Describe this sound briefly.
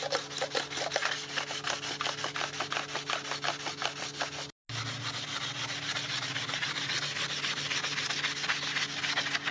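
Sandpaper on a sanding block being rubbed back and forth across the flat gasket face of an aluminium cylinder head.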